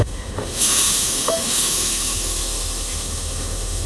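Spinach and masala sizzling in a clay handi as a wooden spoon stirs it, the hissing starting abruptly about a second in and holding steady. A short knock comes just before.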